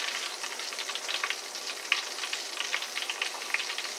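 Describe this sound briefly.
Flour-dredged sea scallops frying in shallow oil in a skillet: a steady sizzle with frequent small pops and crackles.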